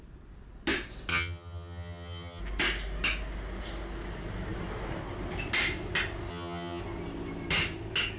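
Hammer blows ringing on metal while a truck tyre is worked off its rim. The blows come in four pairs about two seconds apart, with two sharp strikes close together in each pair.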